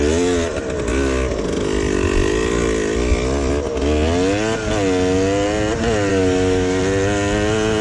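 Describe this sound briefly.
Yamaha DT 80's small two-stroke single-cylinder engine. A few knocks come first.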